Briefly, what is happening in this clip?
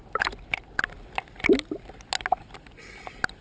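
Small waves slapping and sloshing at the shoreline in irregular splashes, with many sharp knocks and clicks scattered through.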